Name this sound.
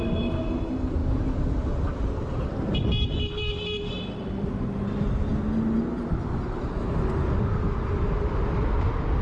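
traffic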